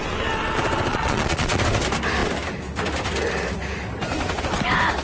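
Rapid gunfire: a dense, unbroken barrage of shots that starts abruptly and holds a steady loud level throughout.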